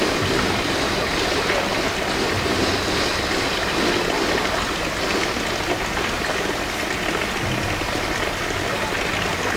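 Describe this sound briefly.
Steady rush of running water, with no break or change.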